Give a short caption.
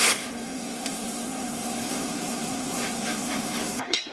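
Gas torch flame burning at a truck's rusted upper shock mount.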